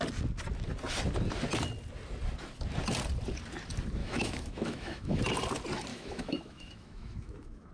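Hooked largemouth bass thrashing in a hole in thin ice, water splashing and sloshing in a rapid, irregular series that dies down near the end.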